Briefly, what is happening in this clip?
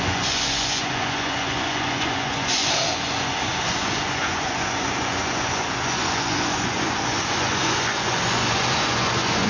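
Heavy diesel machinery running steadily: a lattice-boom crane's engine working as it lifts a precast concrete bridge section, with a tractor-trailer's engine running alongside.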